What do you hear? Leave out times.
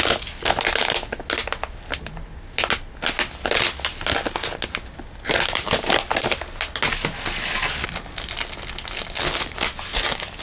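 Thin plastic packaging crinkling and rustling in gloved hands as a laptop-style portable monitor is unwrapped: irregular bursts of sharp crackles with short pauses between them.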